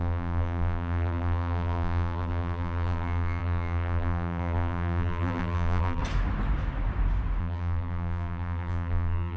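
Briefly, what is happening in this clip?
Steady rumble of road traffic crossing the concrete bridge overhead, heard from underneath the deck.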